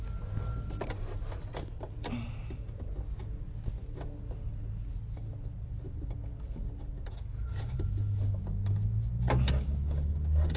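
H11 LED bulb being worked into a fog light housing by a gloved hand behind the bumper: scattered clicks, taps and rustling of plastic and glove, with a sharper click about nine and a half seconds in. Under it runs a low steady rumble that swells in the last few seconds.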